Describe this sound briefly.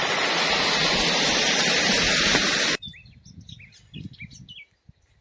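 Hot-spring stream water rushing over rocks, loud and steady and growing a little louder.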